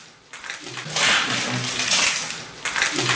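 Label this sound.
voice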